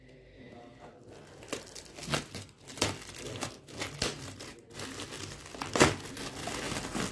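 Shiny gold foil gift wrap crinkling and tearing as hands pull it off a small package: a dense run of sharp crackles that starts about a second in, with the loudest rip about six seconds in.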